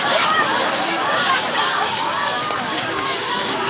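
A large crowd of protesters shouting over one another, a dense, continuous din of many voices.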